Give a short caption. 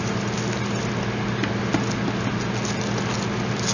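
Light handling noise of a beaded necklace.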